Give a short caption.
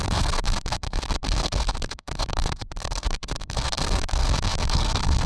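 Loud, steady wind rush over a helmet-mounted microphone on a Honda CB750 motorcycle at road speed, with the bike's engine and road noise underneath.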